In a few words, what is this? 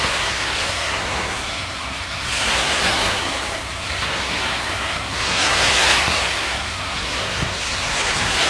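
ocean waves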